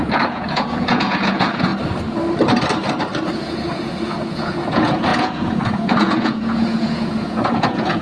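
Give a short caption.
Sany crawler excavator's diesel engine running steadily under load while its steel bucket scrapes and drags through broken rock and spoil, with frequent clatter and knocks of stones.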